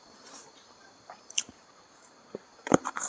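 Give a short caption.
Close-up chewing and wet mouth clicks of someone eating rice with chicken gizzard and liver in green chilli sambal.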